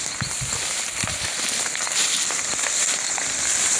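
Footsteps and rustling of several people walking through tall grass, with scattered short clicks and snaps.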